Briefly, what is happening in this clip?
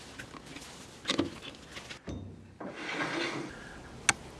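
Scattered light clicks and knocks of metal lathe parts being handled and tightened as the tailstock is locked and a drill bit fitted in place of the centre.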